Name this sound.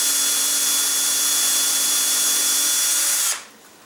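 cordless drill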